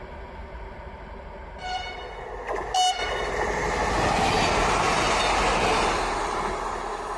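A train gives two short horn toots, about one and a half and two and a half seconds in, the second louder. Then it passes, its running noise swelling to a peak and fading.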